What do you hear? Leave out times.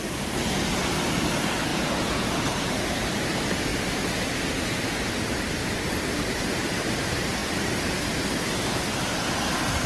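Waterfall rushing.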